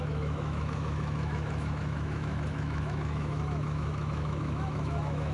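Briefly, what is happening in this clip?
A diesel tractor engine running at a steady speed with no revving, its low note holding even throughout, under crowd chatter.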